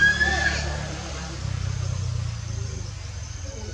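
A macaque gives a short, shrill squeal with falling pitch just after the start, over a low drone that grows louder about one and a half seconds in.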